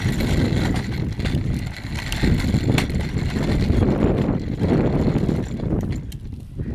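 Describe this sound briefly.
A child's tricycle with hard plastic wheels rolling over a concrete sidewalk: a continuous uneven rumble that swells and dips, with scattered clicks and rattles.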